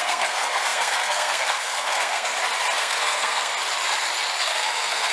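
Lionel Santa Fe U36B model diesel locomotive running on O-gauge three-rail track: its electric motor, gears and wheels on the rails make a steady rushing noise.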